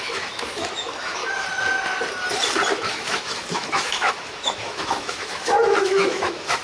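Two Rottweilers play-fighting: scuffling and rolling on dirt, with a short vocal sound from one of the dogs about five and a half seconds in, the loudest moment.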